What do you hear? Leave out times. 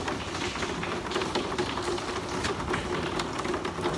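Water trickling and pattering from partly frozen maple tubing into a plastic tote tank, with scattered small ticks and a faint steady hum underneath. The flow is still weak because ice in the line has not yet melted.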